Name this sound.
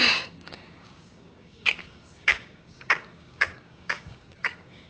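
footsteps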